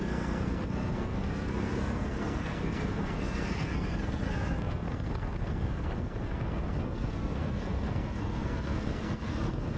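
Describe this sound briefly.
Go-kart engine running under throttle, its pitch slowly rising and falling as the kart speeds up and slows through the corners, over a constant rush of wind on the microphone.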